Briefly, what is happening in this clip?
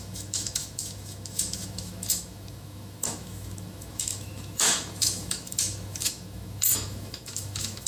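Irregular small clicks and taps of plastic and metal as hands unlatch ribbon-cable connectors and free an HP ProBook laptop's motherboard from its chassis.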